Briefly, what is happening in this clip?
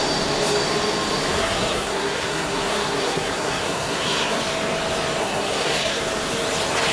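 Boeing 787-9 airliner's jet engines at idle thrust during pushback and taxi.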